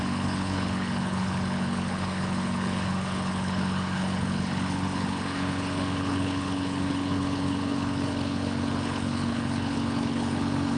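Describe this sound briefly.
Engine running steadily, driving the hydraulics of a 1993 IMT 8600 lb crane while its boom is raised.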